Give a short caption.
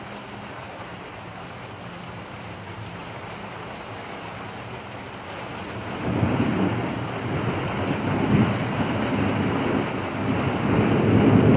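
Steady rain falling on wet pavement, with two long rolls of thunder.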